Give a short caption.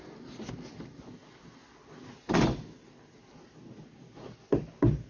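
A series of irregular knocks and thumps.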